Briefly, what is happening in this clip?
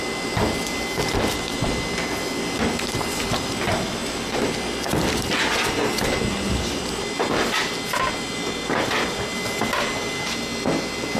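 Irregular knocks and clatters of hands and tools working at a bakery bench, some of them wooden, over a faint steady hum.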